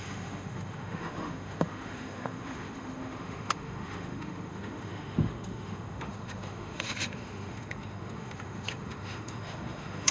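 Steady low drone of nearby heavy machinery, with scattered light clicks and crunches from a goat biting an apple on top.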